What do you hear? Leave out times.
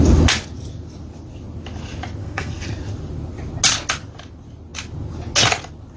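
Hand tools and small metal parts clicking and clacking against a STIHL MS180C chainsaw and the workbench while its carburetor is being taken off.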